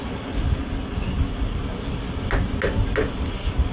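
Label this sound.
wood block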